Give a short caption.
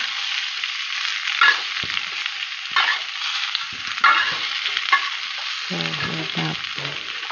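Diced tempe, shallots and garlic sizzling in oil in a small black wok while a metal spatula stirs them, scraping the pan and clacking against it a few times. The tempe is being fried until dry.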